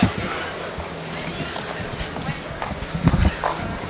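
Footfalls and small knocks on pavement from people moving about, under indistinct background chatter, with a cluster of louder knocks about three seconds in.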